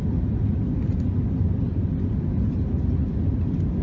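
Steady low rumble inside the cabin of an Airbus A321-200 climbing out after take-off: its jet engines at climb power and the rush of air past the fuselage, heard from a window seat over the wing.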